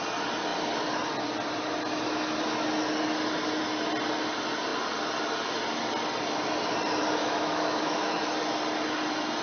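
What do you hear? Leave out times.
Hoover Turbopower 4000 upright vacuum, fitted with a CWP H701 soft-nylon brush roll and a retrofit 20-blade fan on its 7-amp motor, running on carpet. It gives a steady motor hum over a rush of air.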